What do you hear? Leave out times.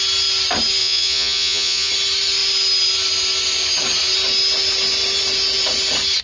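A cordless power tool running at a steady high speed as it cuts a marked curve into the Jeep's fender panel for a snorkel opening. It is a constant high-pitched whine in two long runs.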